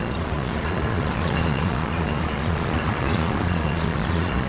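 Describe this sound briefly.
Tri-Rail diesel commuter train pulling away, its engine making a steady low drone under the rumble of wheels on the track.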